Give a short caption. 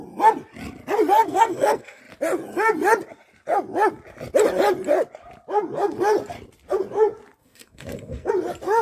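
A dog barking persistently, in quick runs of two to five barks separated by short gaps.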